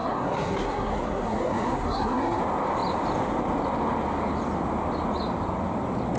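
Distant, steady jet roar of a high-flying Boeing 747-400 freighter's four engines, heard from indoors through a window, swelling slightly midway. A few faint clicks come about half a second in and near the end.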